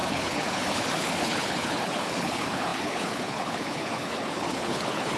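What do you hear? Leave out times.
Small surf waves washing onto a flat sandy beach, a steady rushing wash with no distinct breaks.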